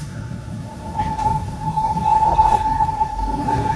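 A faint, steady single-pitched tone starting about a second in and held to the end, loudest midway, over a low background rumble.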